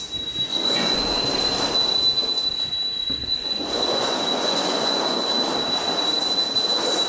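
A steady, high-pitched single-tone alarm from firefighters' breathing-apparatus equipment sounds without a break, with the rustle and shuffling of a firefighter in full gear moving beneath it.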